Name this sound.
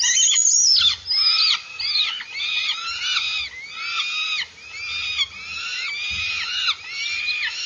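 goshawk chick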